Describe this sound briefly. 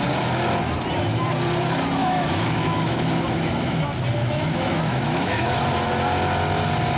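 Several demolition derby car engines running and revving at once, with pitches rising and falling over one another without a break.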